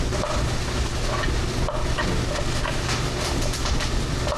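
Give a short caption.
Vegetables sizzling in coconut oil in a hot pan, a steady frying hiss left to brown without stirring.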